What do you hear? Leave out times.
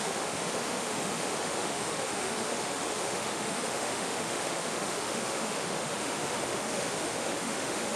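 Mountain stream rushing over rocks and small cascades, a steady hiss of white water.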